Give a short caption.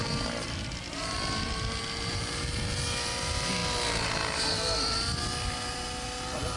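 A 90-class T-Rex radio-controlled helicopter in flight, its rotor and engine giving a steady whine. The pitch rises and falls again and again as it manoeuvres and passes overhead.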